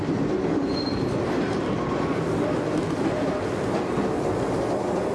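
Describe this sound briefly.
A TTC H5 Hawker Siddeley subway car heard from inside while it runs through the tunnel: a loud, steady rumble of wheels on rail with a low hum.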